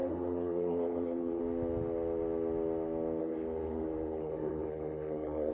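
Sentry 14V outdoor warning siren sounding a steady, multi-note tone during its monthly test, its pitch drifting very slightly lower.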